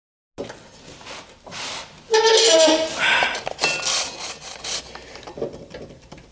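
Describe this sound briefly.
Hand work on a lawn tractor's mower deck: the cutting blade being turned by hand and a blade-height gauge being set under the deck.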